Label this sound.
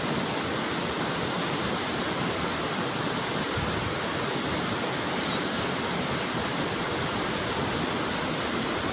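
river water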